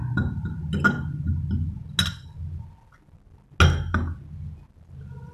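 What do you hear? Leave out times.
Metal spoon and glass dishes clinking: about five sharp, separate clinks with a short ring as the spoon and a glass tumbler are set against glass bowls.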